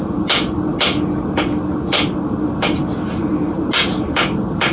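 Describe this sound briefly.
Kitchen knife slicing a hard-boiled egg, the blade knocking on the cutting board in a string of sharp, irregular clicks.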